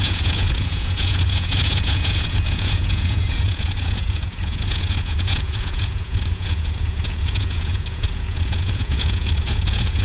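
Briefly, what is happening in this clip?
Harley-Davidson Road Glide's V-twin engine running steadily at cruising speed, with wind rushing past the bike-mounted microphone.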